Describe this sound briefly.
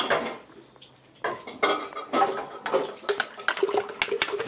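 A spoon stirring honey into hot water in a pitcher, clinking against the sides.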